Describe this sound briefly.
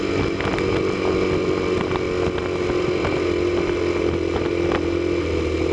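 Motorcycle engine running steadily at a cruise, its note rising and dipping slightly, with wind rushing over the microphone.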